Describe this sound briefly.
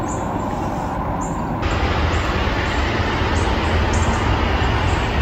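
Small birds chirping in the woods: short, high chirps repeating again and again over a steady low rumble.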